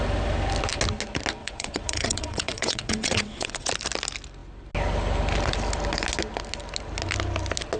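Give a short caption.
Car tyre rolling slowly over and crushing small objects on asphalt.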